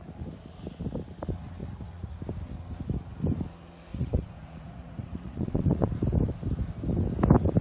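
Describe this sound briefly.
Wind buffeting the microphone in irregular gusts, with a steady low hum underneath.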